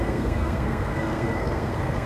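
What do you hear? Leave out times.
A steady low drone of a distant engine, even in level throughout, with a thin steady high tone over it and a few faint high chirps.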